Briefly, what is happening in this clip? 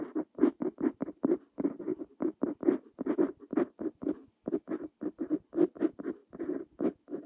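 Parker Jotter fountain pen's steel nib scratching on paper while handwriting Korean letters.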